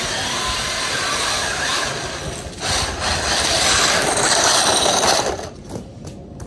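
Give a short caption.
SG1603 mini RC drift truck being driven, its small brushed electric motor and gear drive whining and rising and falling with the throttle as the tyres slide over the ground.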